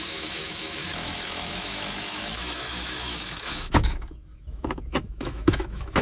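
A cordless electric ratchet runs steadily while backing out the radio bezel screws, then stops about three and a half seconds in. A string of sharp clicks and knocks follows as plastic dash trim is pried loose with a trim tool.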